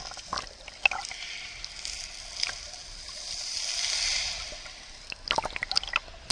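Sea water sloshing and gurgling around a camera dipped in and out of the waves, with scattered sharp clicks and knocks of water against the housing. A hiss swells in the middle while it is under water, then more clicks come near the end.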